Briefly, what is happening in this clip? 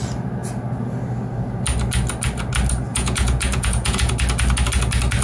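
Fast typing on a Geekstar x Deck Hassium Pro 108 mechanical keyboard with clicky blue switches.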